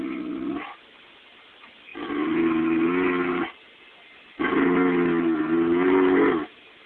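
Anatolian Shepherd dog 'talking': long, drawn-out, moaning vocal calls with a slightly wavering pitch, three in a row, each about one and a half to two seconds long, with short pauses between them.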